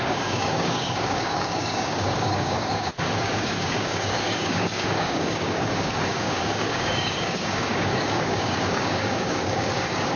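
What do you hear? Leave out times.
Sawmill lumber conveyors running: a loud, continuous clatter and rattle of steel chains and boards moving along the transfer decks, with some metallic squealing.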